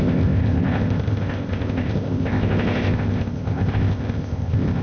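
Switch Mobility MetroCity battery-electric single-deck bus on the move, a steady low rumble of road and running noise that eases slightly about three seconds in.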